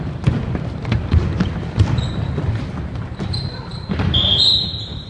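A basketball being dribbled on a hardwood gym floor, a dull bounce about every half second, with sneaker steps, in an echoing hall. Near the end comes a loud, high squeak lasting about a second.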